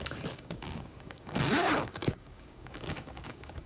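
Zipper on a fabric travel bag being pulled open, one longer zip about one and a half seconds in, among fainter rustling and with a sharp click just after.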